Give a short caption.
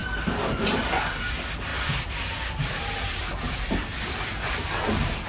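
Plastering trowels scraping and spreading wet plaster across a wall: an uneven run of rasping strokes with a few short knocks.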